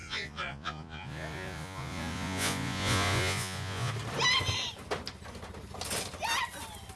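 An engine revving, its pitch climbing and falling for a couple of seconds, then running steadily at a low idle, with people's voices over it.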